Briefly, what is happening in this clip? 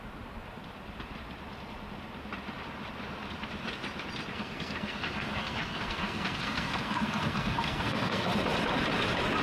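Steam locomotive hauling a passenger train, working past. Its exhaust builds as it approaches.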